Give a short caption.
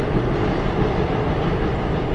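Freight train of tank wagons rolling across a concrete railway bridge, a steady rumble of wheels on rails that slowly fades as the train moves away.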